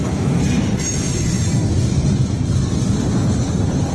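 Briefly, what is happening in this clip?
Freight cars of a slow-moving CSX freight train rolling past close by: a steady rumble of steel wheels on rail.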